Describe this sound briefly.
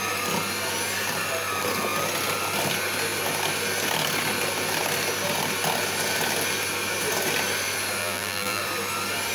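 Electric hand mixer running steadily, its beaters churning a thick cake batter in a plastic tub.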